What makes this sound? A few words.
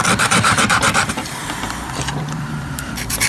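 nail file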